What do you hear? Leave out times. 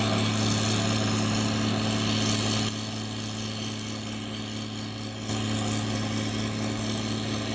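John Deere 670G motor grader's diesel engine running steadily as the machine drives along a dirt road, a strong low hum whose level jumps abruptly a few times.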